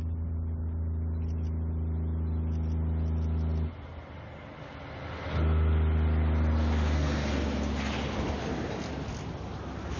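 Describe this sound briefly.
Kenworth C509 road truck hauling an oversize CAT D11 bulldozer load.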